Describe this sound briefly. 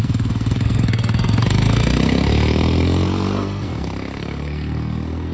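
Royal Enfield Himalayan's 411 cc single-cylinder engine, just started, idling with a steady rapid pulse.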